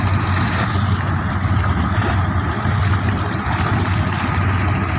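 Boat engine running steadily, a low, even hum with a haze of wind and water noise over it.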